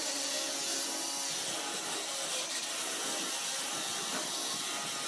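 Homemade sander, an electric motor driving an abrasive disc on a long shaft, running steadily with a continuous hiss as the disc sands the surface of a dry log.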